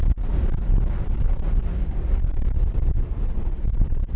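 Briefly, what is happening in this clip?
Wind buffeting the microphone, loud and gusting, over the drone of the Lockheed P-38L Lightning's twin Allison V12 piston engines in flight.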